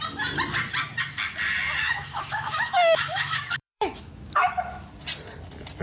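Puppy yipping repeatedly in short high yelps, with a longer falling yelp about three seconds in. After a short break, one loud dog bark.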